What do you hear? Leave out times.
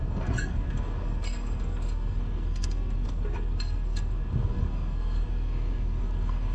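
A Yanmar mini excavator's diesel engine idling steadily, with several sharp metal clinks from the steel pivot pin and washers being handled at the thumb bracket.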